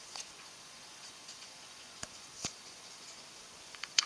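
A few sharp, sparse clicks, then a louder quick cluster of clicks just after four seconds in.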